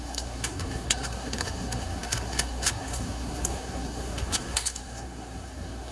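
Small metallic clicks and clinks, irregular and scattered, from a precision screwdriver and the thin metal caddy rail of a 2.5-inch laptop hard drive as the caddy is unscrewed and taken off the drive.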